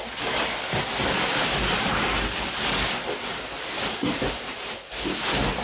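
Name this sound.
plastic bag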